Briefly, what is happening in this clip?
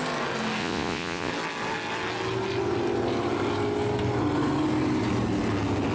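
Several supermodified race cars at racing speed, their engines rising and falling in pitch as they power through the turns and pass by, overlapping with one another.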